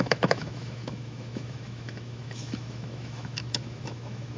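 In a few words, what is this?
plastic trim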